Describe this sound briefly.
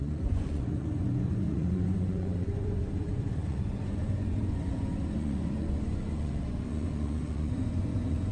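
Nissan Diesel Space Runner city bus's diesel engine idling steadily for about half the time. After a click, the bus pulls away and the engine note rises as it accelerates, climbing in steps.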